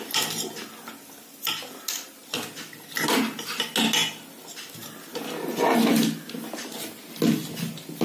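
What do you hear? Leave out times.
Irregular clicks, taps and light clatter as hands handle a ceiling fan motor's metal housing, its wires and its capacitor.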